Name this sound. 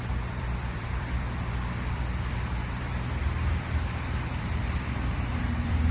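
motor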